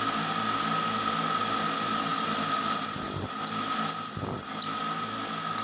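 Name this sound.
power tool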